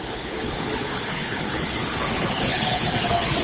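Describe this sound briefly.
A New York City Subway train, an R160 on the N line, pulling into a station.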